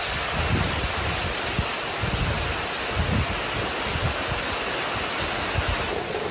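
Steady rain falling on trees and ground. A few low rumbling swells run under it, the loudest right at the start.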